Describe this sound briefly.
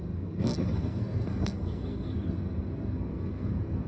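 Steady low rumble of a car driving along a highway, heard from inside the cabin, with scattered light clicks and rattles.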